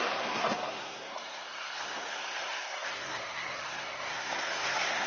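Small sea waves lapping over a pebble shore, a soft wash of water that swells at the start and again near the end.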